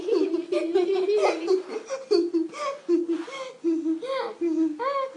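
A child laughing and vocalizing without words, in a run of short, high-pitched repeated calls through the second half.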